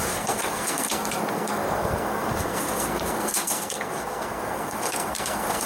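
Scattered light clicks and small metallic rattles of a kerosene heater's metal wick holder being handled, as a new wick is worked around it to smooth out a wrinkle.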